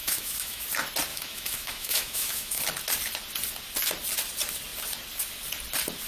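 A deck of oracle cards shuffled by hand: a run of soft, irregular clicks and slides of card against card, a little louder about a second in and again about four seconds in.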